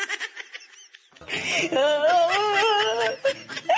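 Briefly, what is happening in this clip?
Laughter.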